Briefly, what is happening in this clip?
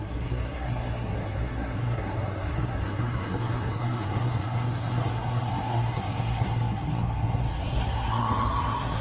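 Forklift backup alarm beeping.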